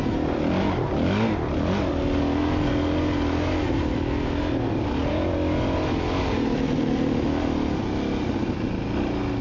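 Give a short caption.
Dual-sport motorcycle engine running under throttle on a rough trail, its pitch rising and falling as the throttle is worked.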